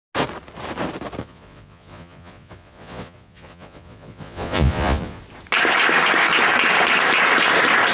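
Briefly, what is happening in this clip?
A woman laughing hard in repeated bursts.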